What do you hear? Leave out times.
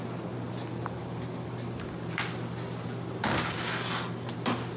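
A few light, sharp clicks and taps, four in all.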